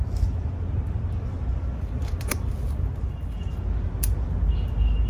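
Bonsai cutters snipping branches off a Monterey cypress: a few short, sharp clicks, spaced a second or two apart, over a steady low rumble.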